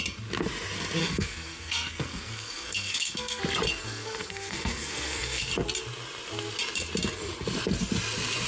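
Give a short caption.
Pork sizzling as it browns in oil in an Instant Pot on sauté, with a utensil knocking and scraping against the pot many times as the meat is stirred.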